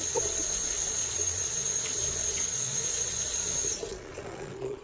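Bathroom sink tap running, water splashing as hair is soaked under it, with a thin steady high-pitched whistle over the flow; both cut off about four seconds in as the tap is shut.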